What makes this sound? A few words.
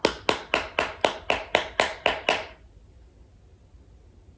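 compact tapping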